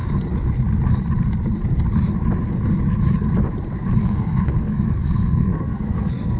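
Continuous low rumble of wind and riding noise on the microphone of a camera carried by a cyclocross bike moving over rough ground, with scattered small clicks and rattles.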